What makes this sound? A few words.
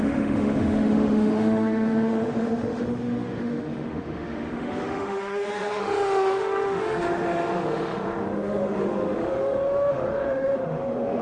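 motorcycle engine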